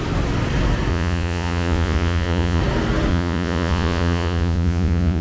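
Busy city street traffic: cars and motorcycles passing close by, with a steady, loud rumble of engines and road noise.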